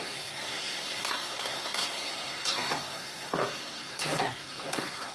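Snake gourd and prawns sizzling in a metal wok while a metal spatula stirs them, with a steady frying hiss and several sharp scrapes and taps of the spatula against the pan.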